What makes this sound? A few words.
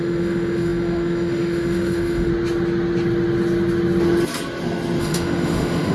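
room tone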